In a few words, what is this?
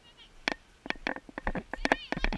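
voice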